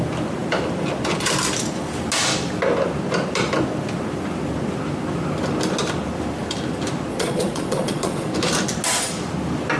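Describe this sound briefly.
Scattered clicks, taps and scrapes of a screwdriver and small metal parts of a Riello RDB oil burner being handled while it is taken apart, with a few sharper knocks as parts and screws are set down.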